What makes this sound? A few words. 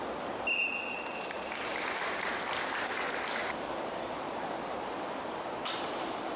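whistle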